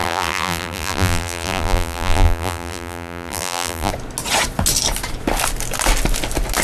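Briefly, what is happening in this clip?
Trading card packaging being torn open and crinkled by hand, a series of short irregular rips and crackles as the cards inside are handled.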